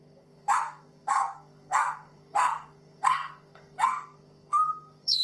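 African grey parrot mimicking a dog's bark: about seven short barks, roughly two-thirds of a second apart, then a high whistle falling in pitch near the end.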